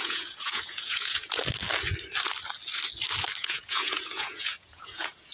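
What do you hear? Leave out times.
Irregular crunching and crackling of dry straw stubble, a dense run of small crisp clicks and rustles.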